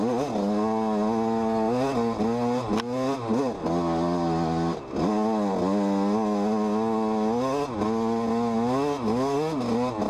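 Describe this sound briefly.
Enduro dirt bike engine heard close up from on board while riding, its revs rising and falling constantly with the throttle: a high, buzzing engine note.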